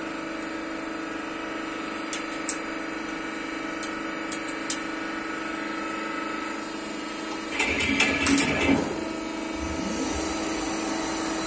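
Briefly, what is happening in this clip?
CNC turning lathe running with cutting coolant pouring over the tooling: a steady machine hum throughout.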